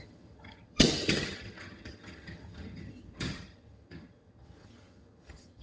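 Toys being handled on a tabletop: a sharp knock about a second in, then quiet rustling, a second short noise, and a few faint clicks near the end.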